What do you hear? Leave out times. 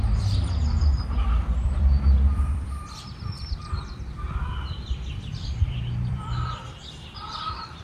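Outdoor ambience of birds chirping and calling, with a low rumble that comes and goes.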